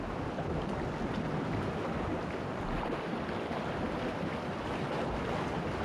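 Steady wash of sea water moving against shoreline rocks.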